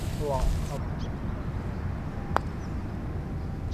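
A putter striking a golf ball: one sharp click with a short ring, about two and a half seconds in, over a steady low rumble.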